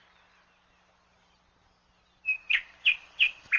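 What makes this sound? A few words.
bird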